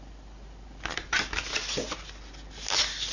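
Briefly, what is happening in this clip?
Pages of a glossy photobook being turned by hand: four short papery swishes and flaps.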